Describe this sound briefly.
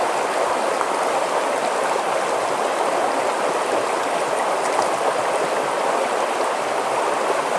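Shallow rocky creek running over stones.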